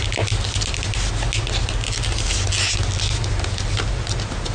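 Paper envelope and paper banknotes being handled, rustling and crinkling in many short, scattered ticks and scrapes.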